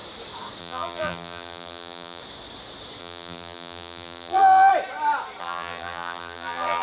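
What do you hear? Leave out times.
Scattered shouts and calls from football players and coaches over a steady hiss.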